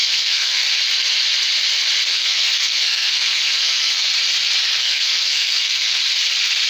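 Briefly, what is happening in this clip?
Diced chicken sizzling steadily in hot vegetable oil in a non-stick frying pan.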